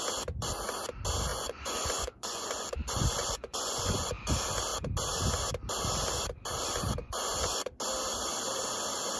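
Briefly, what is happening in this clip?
FM static hiss from a Borne portable radio's speaker as it is stepped up the band between stations.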